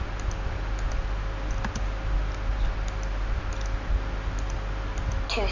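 Light, irregular clicks of text being entered on a computer, single and in quick pairs, as an answer is typed in. A woman's voice says 'to swim' near the end.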